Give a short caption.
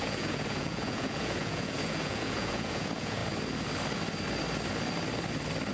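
Steady mechanical drone and rush, heard from inside a stationary car's cabin, with a few faint high whining tones on top; it holds even throughout with no change in pitch or level.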